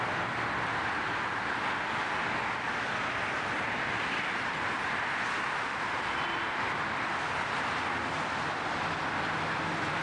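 City street traffic noise: a steady, unbroken rush of passing cars.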